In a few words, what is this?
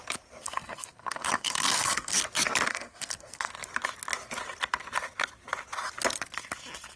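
wrapper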